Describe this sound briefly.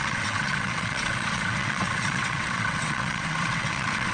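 Vintage Fiat Som 50 tractor engine running steadily under load while pulling a Stoll sugar-beet harvester, with the harvester's lifting and elevator machinery running along with it. The sound stays even throughout, with no change in engine speed.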